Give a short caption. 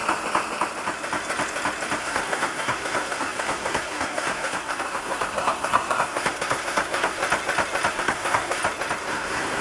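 Nail-making machine running at production speed, a rapid, even run of strokes as it forms steel nails from wire.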